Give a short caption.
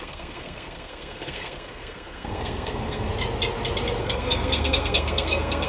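Tractor engine running and turning a belt-driven tubewell pump through a flat belt, with a fast rattle of clicks from the belt drive.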